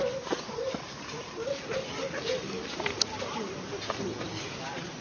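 Infant macaque whimpering: a thin, wavering, high call that wobbles around one pitch and fades out near the end, with a few soft clicks of movement on dry leaves.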